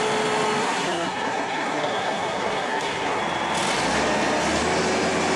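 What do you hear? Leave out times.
Truck crane's diesel engine running at working speed, its pitch stepping up and down several times as it is throttled.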